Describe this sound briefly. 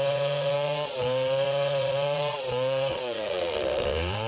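Two-stroke chainsaw at full throttle ripping a log lengthwise.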